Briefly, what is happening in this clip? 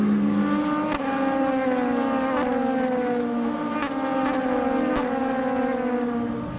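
Race cars' engines running at speed on the circuit, their pitch climbing and dropping in steps through gear changes. Several cars overlap.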